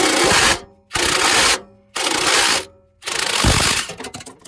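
Cordless Ryobi impact wrench hammering in four bursts through a long socket extension, loosening a catalytic converter flange bolt. The last burst is the longest and trails off into light rattling ticks.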